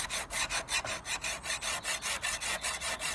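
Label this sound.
file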